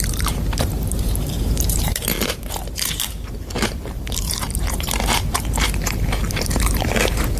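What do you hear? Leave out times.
A person chewing and biting crunchy food close to the microphone, a continuous run of sharp crunches.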